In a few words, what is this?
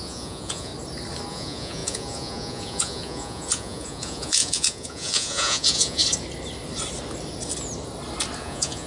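crab shell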